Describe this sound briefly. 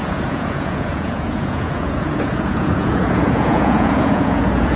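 High-reach demolition excavator working: its diesel engine running steadily under the crunch and rumble of concrete being broken away, the noise swelling several times.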